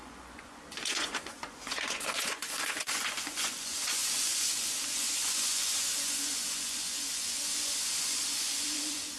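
Plastic bag of granulated sugar crinkling as it is handled and tipped, then sugar pouring out in a steady hiss into a cup of cream for about five seconds.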